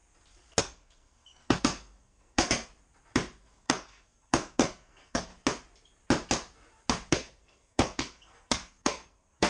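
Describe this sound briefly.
Training baton strikes landing on a target.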